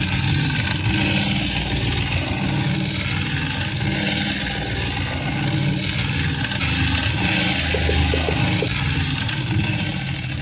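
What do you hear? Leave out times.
Bachmann N scale Brill trolley running on its track: the small electric motor and worm drive whir steadily, together with its wheels rolling on the rails.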